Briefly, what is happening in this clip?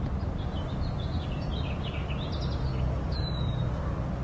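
Wild birds calling.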